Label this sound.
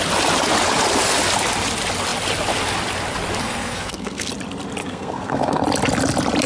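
water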